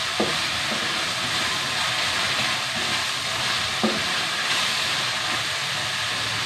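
Blended spice paste sizzling steadily in hot oil in a wok as it is sautéed, with a spatula stirring through it and knocking against the pan twice.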